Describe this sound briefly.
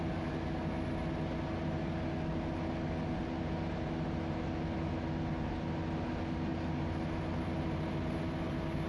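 Scania L94UB single-deck bus's rear-mounted diesel engine, heard from the back seat over the engine bay, pulling steadily under way with a constant low drone and road noise.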